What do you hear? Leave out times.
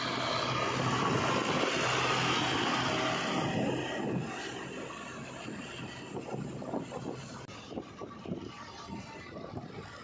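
JCB 3DX backhoe loader's diesel engine running steadily as the machine drives along a paved road, with tyre and wind noise.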